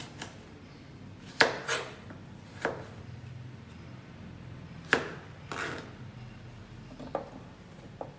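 Kitchen knife cutting cucumber on a plastic cutting board: irregular sharp knocks of the blade striking the board, about a dozen, with the loudest near a second in and near five seconds in.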